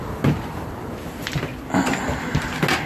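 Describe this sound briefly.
Door and footstep noises of someone walking in through a back door and across a kitchen floor.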